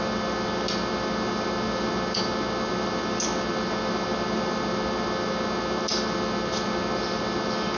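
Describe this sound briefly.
Steady electrical mains hum made up of several fixed tones, with a few faint, sharp clicks scattered through.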